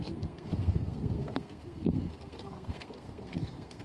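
Wind buffeting the phone's microphone in uneven gusts, with a few short knocks from the phone being handled as it pans.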